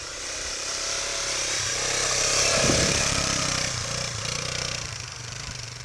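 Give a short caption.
1986 Honda Big Red 250 three-wheeler's single-cylinder four-stroke engine running as it is ridden through snow.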